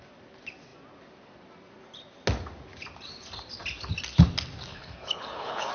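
A table tennis rally: after a quiet start, a run of quick sharp clicks of the ball off bats and table, with a couple of heavy thuds among them. Crowd applause starts to rise near the end as the point is won.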